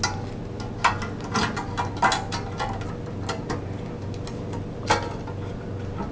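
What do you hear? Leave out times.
Thin metal motherboard I/O shield clicking and clattering against the PC case's rear cutout as it is worked into place by hand: scattered light metallic taps and clicks.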